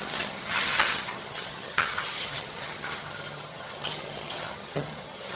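A few faint clicks and light knocks of a small steel tube practice piece and its magnetic clamp being handled and turned over on a concrete floor. There is no welding arc. A slightly heavier knock comes near the end.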